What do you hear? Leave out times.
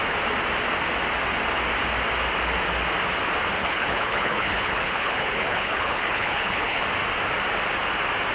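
Dense static hiss closing out an atmospheric black metal track, muffled so that it sits mostly in the lower and middle range.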